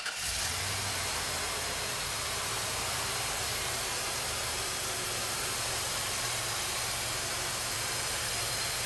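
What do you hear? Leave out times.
1993 Ford F-150 Lightning's 351 Windsor V8 idling steadily, heard close in the open engine bay under a strong, even hiss.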